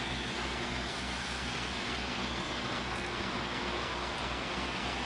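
Heavy trucks' engines running steadily with a low throb about twice a second, under a dense wash of traffic noise.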